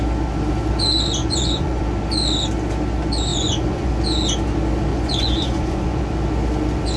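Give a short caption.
Pet budgerigar chirping.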